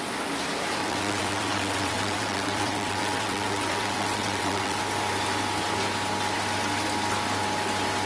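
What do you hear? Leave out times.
Whirlpool bathtub running, its jets churning the water into a steady foaming bubble.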